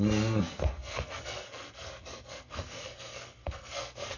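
Repeated rough rubbing and scraping strokes, several a second and uneven, from hands working against a plastic bowl. A short sung note comes just after the start.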